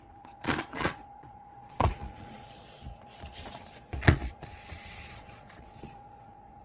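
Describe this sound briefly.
Toy train packaging being handled and opened: cardboard box and plastic tray tapped, pulled and rubbed.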